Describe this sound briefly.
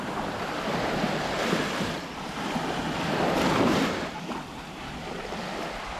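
Small waves breaking and washing up on a sandy shore.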